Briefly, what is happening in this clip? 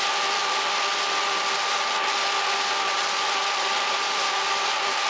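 Onboard sound of a 480 mm RC flying wing's electric motor and propeller: a steady high whine with even overtones over rushing wind.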